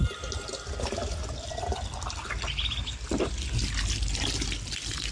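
Water running from a garden hose into a small container, a steady trickle and splash. A brief low thump comes right at the start.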